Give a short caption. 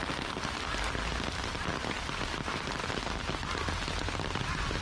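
Heavy rain falling steadily, a dense patter of drops hitting nearby surfaces.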